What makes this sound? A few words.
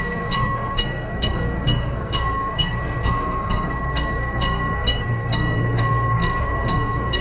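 crossing bell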